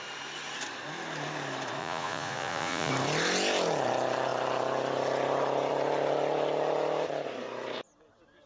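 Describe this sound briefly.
Rally car engine at high revs, growing louder as it approaches.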